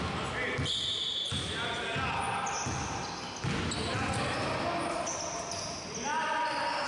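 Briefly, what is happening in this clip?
Basketball bouncing on a hardwood gym floor during play, with players' voices calling out, echoing in a large hall.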